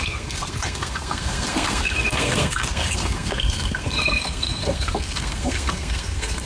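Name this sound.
piglet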